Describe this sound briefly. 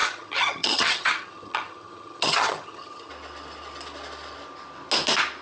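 Tabletop air hockey in play: the plastic puck clacks sharply off the hand mallets and the table's side rails in quick clusters of hits.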